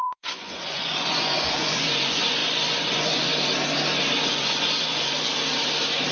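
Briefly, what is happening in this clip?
A painted window sill is hand-sanded with a sheet of sandpaper in quick back-and-forth rubbing strokes.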